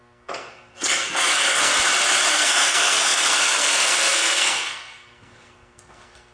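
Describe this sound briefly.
Cordless impact driver sinking long wood screws into a 2x4 frame: short starting bursts.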